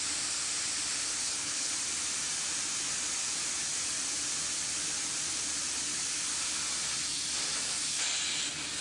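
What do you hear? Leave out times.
Pressurised nitrogen escaping from an air-conditioning system's refrigerant lines through the manifold gauge hoses: a loud, steady hiss. The nitrogen is being bled off before the system is put on the vacuum pump.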